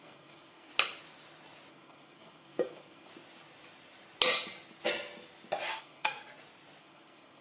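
A serving spoon knocking and scraping against a cooking pot while food is scooped out, about seven sharp clinks with a short ring after each. The loudest clink comes about halfway through, followed by a quick cluster.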